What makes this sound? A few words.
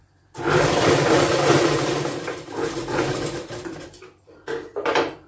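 sewing machine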